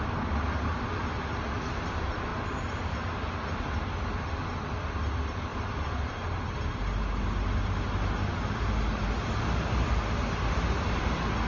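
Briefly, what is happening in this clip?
Steady road traffic noise around a stationary tram.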